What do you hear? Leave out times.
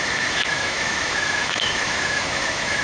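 Night insects calling: one keeps up a steady, unbroken high trill while a cricket just below it chirps in a regular pulsing rhythm.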